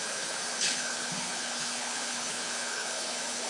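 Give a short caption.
Automated book-binding machine running.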